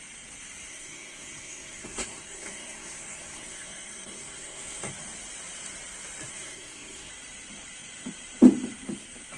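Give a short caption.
Water-yam akara fritters frying in a pan of hot oil: a steady sizzle.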